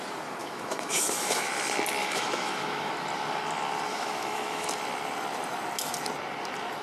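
Handling noise from a handheld video camera: a few sharp clicks and rustles, with a faint steady whine in the middle while the shot blurs and zooms out.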